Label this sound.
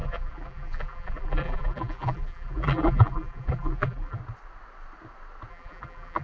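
water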